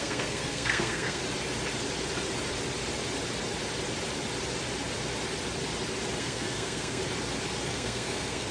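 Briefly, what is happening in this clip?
Diced onions and green bell pepper sizzling steadily as they sauté in a pan.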